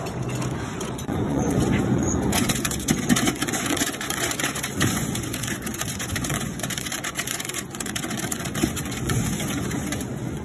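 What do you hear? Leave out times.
Twin-shaft industrial shredder running, its interlocking toothed rotors crunching and cracking plastic scrap fed into them, with a steady low motor hum underneath.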